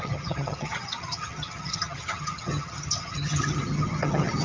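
Water swished and splashed by hand in a plastic bowl, with small scattered splashes and drips. A steady hiss comes up near the end.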